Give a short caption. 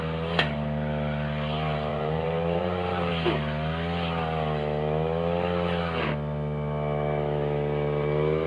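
Backpack two-stroke brush cutter running at high speed with its blade cutting thick grass; the engine pitch dips and recovers over and over as the blade takes and sheds load with each swing.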